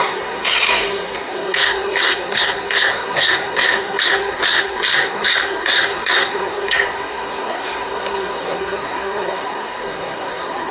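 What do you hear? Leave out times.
Hand hammer striking a red-hot bar on an anvil, drawing out a tapered point.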